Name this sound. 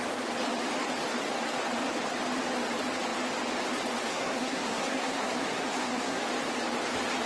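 rain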